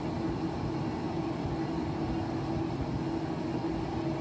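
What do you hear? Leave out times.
Vertical lathe running, its table turning a submersible pump casing while the tool machines the rim: a steady machine noise with a constant hum.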